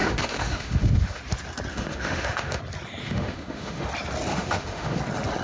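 Footsteps and handling noise as people walk up to a house: irregular light clicks and knocks, with a dull thump about a second in.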